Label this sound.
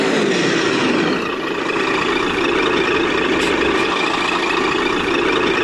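RC truck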